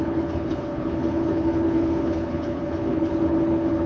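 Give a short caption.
Road vehicle heard from inside while driving at steady speed.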